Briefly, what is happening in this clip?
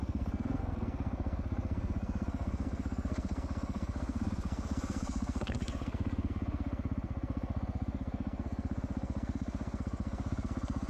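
450 cc four-stroke enduro motorcycle engine running steadily at low speed over a rocky trail, with rocks crunching and scattered sharp knocks and clatters from the wheels and chassis.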